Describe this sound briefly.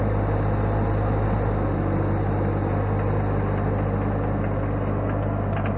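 Mini excavator's diesel engine running steadily while the machine turns round on its tracks, the machine still cold.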